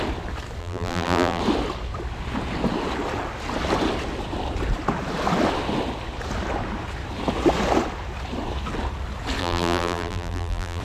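Sea waves washing against the shore, swelling and falling about every one to two seconds, with wind buffeting the microphone.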